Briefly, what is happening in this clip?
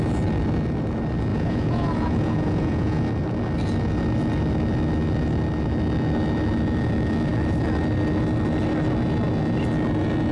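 Cabin noise of a Boeing 737-800 climbing after takeoff, heard from a window seat beside the engine: the CFM56-7B turbofans run steadily at climb power under the rush of air past the fuselage, with a steady low hum and a thin high whine.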